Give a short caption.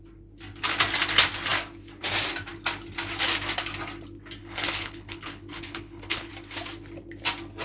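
Clattering, scraping and rustling from household items being handled during housework, in dense runs of short strokes, over a steady low hum.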